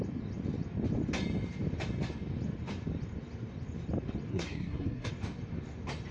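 A train rolling along the track, heard from aboard: a steady low rumble of wheels on rail with sharp clacks and clicks at irregular intervals.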